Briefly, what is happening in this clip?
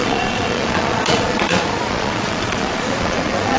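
Small screwdriver clicking and tapping against screws and the plastic case of a clamp meter as the circuit-board screws are worked. There are a handful of sharp clicks.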